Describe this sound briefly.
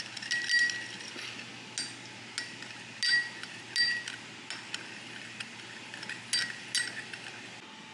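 Metal spoon clinking against a small glass bowl while stirring sauce.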